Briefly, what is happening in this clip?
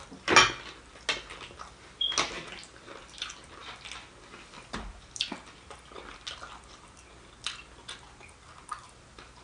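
Close-miked chewing of fried whiting: a string of short mouth clicks and smacks.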